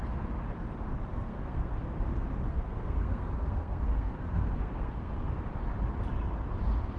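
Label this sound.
traffic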